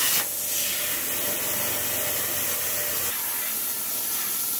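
CNC plasma cutter torch cutting 6 mm steel plate, a steady hiss. The sound drops a step about half a second in and changes again after about three seconds as the cut finishes.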